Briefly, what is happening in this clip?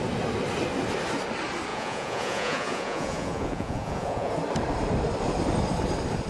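Locomotive-hauled passenger train passing close by at a station, its coaches' wheels rumbling and clattering over the rail joints.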